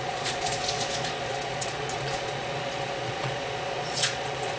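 Steady hum of a Creality CR-10 3D printer's fans, with scattered faint clicks and scrapes as printed plastic balls are worked loose from the print bed, where the plastic is still stuck fast. One sharper click comes about three and a half seconds in.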